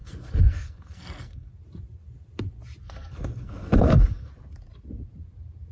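Two dull thumps over a faint low hum, a short one about half a second in and a heavier, louder one about four seconds in.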